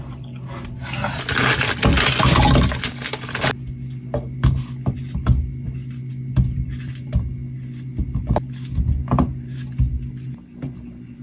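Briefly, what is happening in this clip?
Chef's knife cutting through soft bread rolls filled with strawberries, knocking on a wooden cutting board in a series of sharp taps. Two longer stretches of rustling, scraping noise follow, with a few light clicks and a steady low hum underneath.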